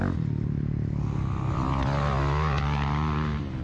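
Motorcycle engine running at a steady speed, with a second, wavering engine note rising and falling from about halfway through until shortly before the end.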